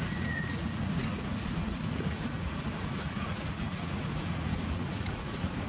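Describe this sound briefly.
Steady high-pitched drone of insects, over a low background rumble.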